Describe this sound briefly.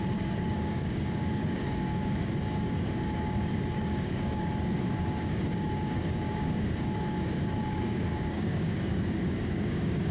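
Boeing 787-8's Rolls-Royce Trent 1000 turbofan at climb thrust after takeoff, heard from inside the cabin beside the engine.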